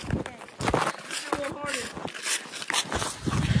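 Quick footsteps through dry leaves and grass with irregular rustling and handling noise, a sharp smack about one and a half seconds in, and a brief voice calling soon after.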